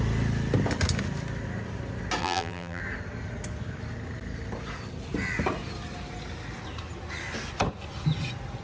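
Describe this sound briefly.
Scattered sharp knocks of a machete chopping tuna on a wooden chopping block, about six of them spread unevenly.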